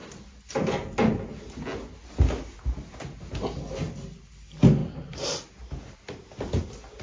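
Footsteps going down carpeted stairs: a string of dull, irregular thuds, about one or two a second.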